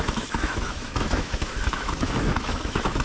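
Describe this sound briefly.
Mountain bike riding fast down rocky dirt singletrack. The knobby tyres crunch and chatter over rocks and roots, and the bike rattles with a dense stream of small knocks.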